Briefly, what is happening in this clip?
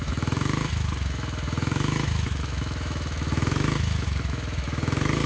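1952 BSA C11's 249 cc single-cylinder overhead-valve engine running.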